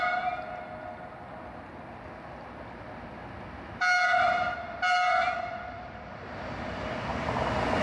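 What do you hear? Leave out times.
Italian E403 electric locomotive hauling an Intercity train sounds its horn: one blast.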